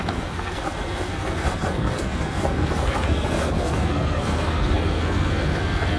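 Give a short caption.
Motorcycle being ridden, its engine running steadily under a loud rush of wind on the microphone.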